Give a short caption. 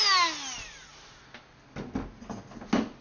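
Dremel rotary tool with a cutoff wheel spinning up to a steady high whine.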